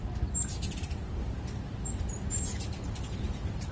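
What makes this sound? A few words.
hummingbird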